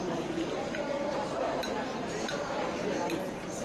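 Forks clinking against ceramic plates about four times, roughly once a second, over a background murmur of voices.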